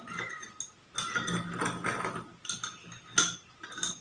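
Metal spoon clinking and scraping against a small steel bowl while stirring sand into water, with the sharpest clink a little past three seconds in.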